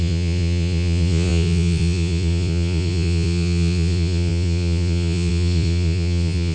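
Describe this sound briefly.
Dirt bike engine idling steadily close by, its pitch shifting slightly a couple of times.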